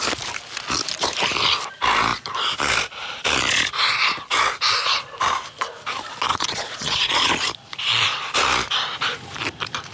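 American Pit Bull Terrier making irregular bursts of noise while playing rough, mouthing and lunging at a hand and leash.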